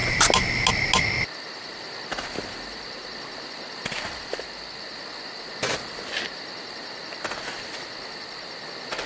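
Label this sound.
light switch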